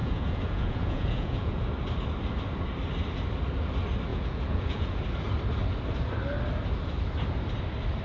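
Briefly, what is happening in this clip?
A freight train rolls past: Norfolk Southern GP38-2 diesel locomotive moving off with a caboose and covered hopper cars in tow. Steady rumble of the cars, with wheels clicking over rail joints.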